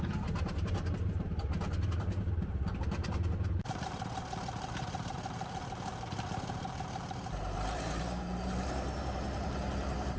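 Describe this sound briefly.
Old Caterpillar D8 bulldozer starting and running.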